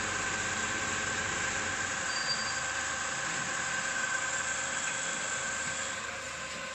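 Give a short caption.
Industrial quilting line's automatic panel cutter running: steady electric-motor whine over mechanical running noise.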